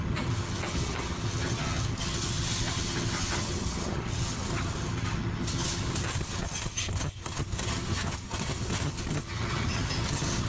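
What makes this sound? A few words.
MIG welder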